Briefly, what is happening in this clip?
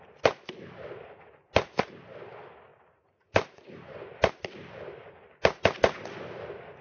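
AR-15 rifle firing a long string of single shots at an uneven pace, each crack trailed by a short echo.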